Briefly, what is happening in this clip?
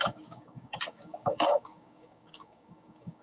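Handling noise close to the microphone.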